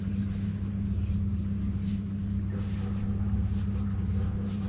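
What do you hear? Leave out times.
A boat motor running steadily at trolling speed: a low, even hum that does not change.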